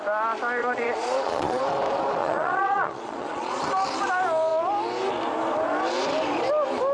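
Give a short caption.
Mazda RX-7 and Toyota GR86 drift cars sliding in tandem: engines revving up and down over and over as the throttle is worked, over a steady hiss and squeal of spinning tyres.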